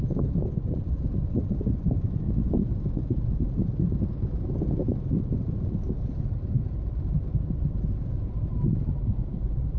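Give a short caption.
Low, steady rumble of a car's engine and tyres heard from inside its cabin while it moves slowly in traffic, with frequent small knocks and rattles running through it.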